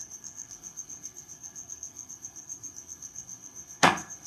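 A cricket chirping steadily, a high pulsing tone at about ten pulses a second, with a single sharp knock about three and a half seconds in.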